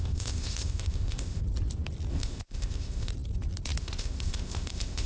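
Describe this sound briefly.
Wood fire crackling in a fireplace: dense, irregular pops and snaps over a low rumble.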